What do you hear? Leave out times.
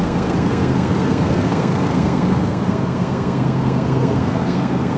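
Steady low hum of refrigerated meat display cases over general store background noise.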